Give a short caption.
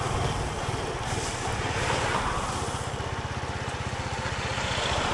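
A road vehicle's engine running steadily with road noise, while other traffic swells past several times.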